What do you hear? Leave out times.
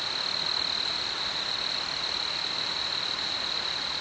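A faint, steady, high-pitched trill from a night insect.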